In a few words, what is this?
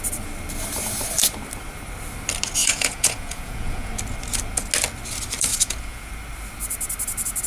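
pastel rubbing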